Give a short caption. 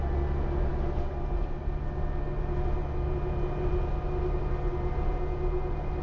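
Diesel drivetrain of a 2013 New Flyer D60LFR articulated bus heard from inside the cabin.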